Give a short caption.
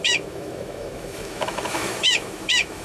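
Male Gunnison's prairie dog giving its mating call.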